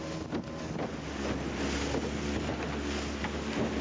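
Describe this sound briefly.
Small motorboat's engine running steadily at speed, with wind buffeting the microphone and water rushing and splashing around the hull.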